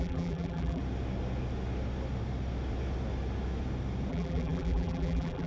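Cessna 172R's four-cylinder Lycoming engine and propeller running steadily in flight, heard inside the cabin as a loud, even drone with a low hum.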